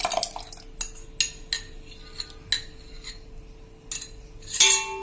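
Steel spoon clinking and scraping against the bowl and mixer jar as thick curd is spooned in, a string of short clicks with one louder ringing clink about four and a half seconds in.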